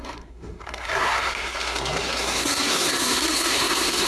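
Skittles pouring from a plastic jar into a candy vending machine's hopper: a continuous dense rattle of small hard candies that starts about a second in and gets louder partway through.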